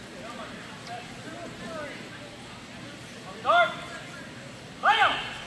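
Two loud, drawn-out shouts about a second and a half apart, over quiet talk and murmur from onlookers.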